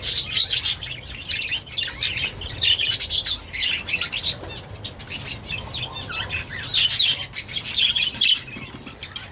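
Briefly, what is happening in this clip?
A flock of budgerigars chirping and chattering continuously, many birds calling over one another, with occasional wing flaps.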